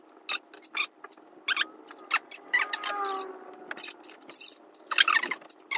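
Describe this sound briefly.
Light, scattered rustles and clicks of a thin white cord being handled.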